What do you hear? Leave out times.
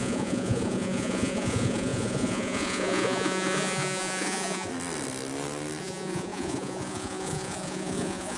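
Two small motorcycle engines held at steady revs on a drag strip start line.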